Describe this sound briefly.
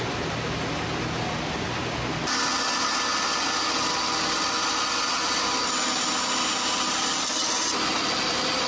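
Bandsaw running and cutting through a pale wood blank fed along its fence, a steady sawing noise that changes abruptly several times.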